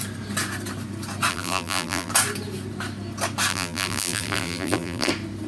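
Scissors cutting a cardboard toilet-paper tube: a run of scratchy cuts and small clicks, with two sharper snips about two and four and a half seconds in.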